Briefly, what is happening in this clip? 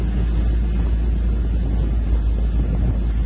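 Moving bus heard from an open side window: a steady deep rumble of engine and road noise, with wind buffeting the microphone.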